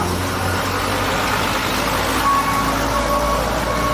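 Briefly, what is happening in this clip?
Busy city street traffic heard from a moving bicycle: vehicles running close by with a horn toot and street voices.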